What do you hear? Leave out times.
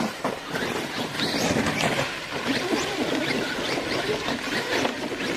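Traxxas X-Maxx RC monster trucks being driven hard in sand. The sound swells and drops again and again.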